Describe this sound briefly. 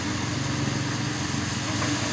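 Komatsu PC200 excavator's diesel engine running steadily under working load as the boom and arm move.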